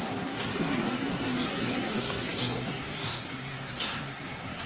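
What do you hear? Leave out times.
Outdoor ambience with a few short bird chirps and scattered light taps over a low, steady background rumble.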